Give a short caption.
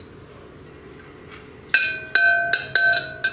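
Metal measuring spoon clinking against a glass measuring cup, each clink ringing briefly.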